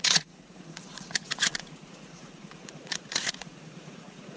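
A shotgun being handled and loaded by hand: a short sharp scrape just after the start, then groups of quick clicks about one and a half seconds in and again around three seconds, as shells are pushed into the magazine.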